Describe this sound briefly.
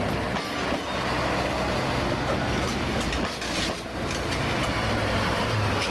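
Two coupled Siemens Desiro VT642 diesel multiple units.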